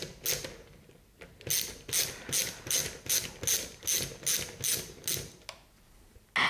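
Socket ratchet wrench turning a 10mm nut off a compressor mounting bolt: a few pawl clicks, a pause, then a steady run of clicks about four a second as the nut is spun loose. A short, louder clatter comes near the end.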